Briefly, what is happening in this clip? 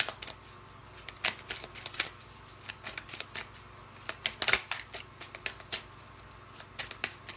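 A tarot deck being shuffled by hand.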